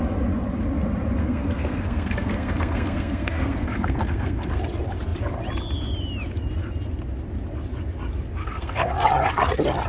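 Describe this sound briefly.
A sheepadoodle and a pit bull playing rough in shallow surf.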